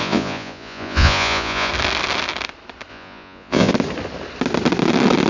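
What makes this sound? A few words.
fireworks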